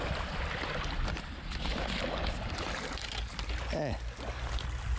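Steady wind rumble on the microphone over small waves washing on a pebble shore, with light clicks as a telescopic surf rod is handled. A short falling vocal sound about four seconds in.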